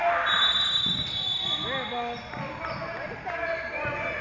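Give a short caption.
A basketball bouncing on a hardwood gym floor during play, with players' and spectators' indistinct voices throughout, in an echoing hall.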